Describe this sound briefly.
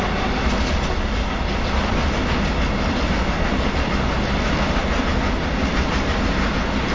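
Train on the tracks: a loud, steady running noise of wheels on rails, with a constant hum of several steady notes underneath.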